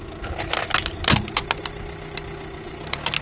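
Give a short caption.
Car tyre rolling over and crushing brittle objects.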